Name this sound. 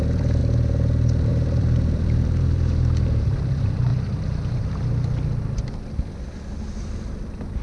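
boat engine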